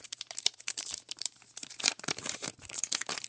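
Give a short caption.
Foil Pokémon booster pack wrapper crinkling and tearing as it is pulled open by hand: a dense, irregular run of sharp crackles.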